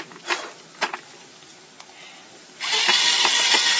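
A battery-powered toy drill switches on about three seconds in and whirs steadily with rapid clicking, driving a plastic bolt into a pegboard. Before that there are only a few light plastic taps.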